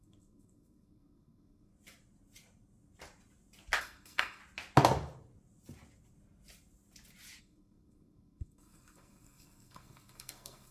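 A string of sharp knocks and clatters, loudest about four to five seconds in. Near the end, hot olive oil starts to sizzle and crackle steadily as a raw salmon ball goes into the pan to fry.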